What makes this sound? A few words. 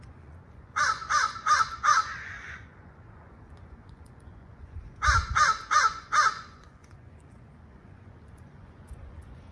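crow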